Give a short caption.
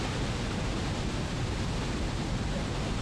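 Steady rushing noise of a waterfall, about 15 m high, plunging into its pool.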